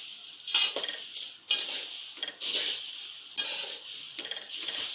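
A spoon stirring a dry mix of roasted poha flakes, peanuts and dal in a large metal pot: rustling, scraping swishes about once a second.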